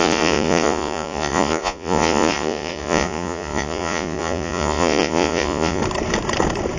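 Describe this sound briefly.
Mountain bike ridden fast over a rough dirt trail, picked up through a handlebar camera mount: a continuous rumble and rattle of the frame and tyres, broken by frequent sharp knocks from bumps.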